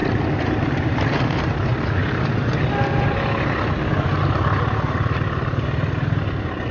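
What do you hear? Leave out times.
Freight train wagons rolling past at close range, the wheels clattering over the rails in a steady din.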